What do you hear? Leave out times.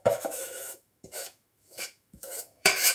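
A metal spoon scraping and knocking against a stainless steel mixing bowl as thick crispbread dough is scraped out. It comes in several quick clattering runs with the bowl ringing briefly, separated by quiet pauses.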